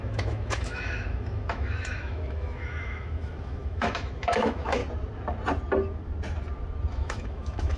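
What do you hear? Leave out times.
Sharp plastic clicks and knocks as the side fairing panel and its plastic fasteners beside the dash of a Yamaha FJR1300 motorcycle are handled and worked loose by hand.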